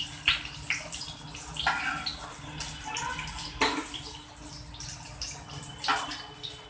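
A slotted steel spoon scraping and tapping against a non-stick frying pan, about half a dozen light scrapes and clinks spread out, as shallow-fried paneer cubes are scooped out. Under it, a faint hiss of hot oil sizzling.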